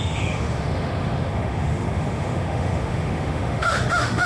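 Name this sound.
crow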